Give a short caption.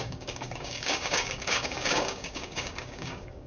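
Trading card packs being torn open and handled: plastic wrappers crinkling and cards rustling in repeated bursts, with a few sharp taps on the table.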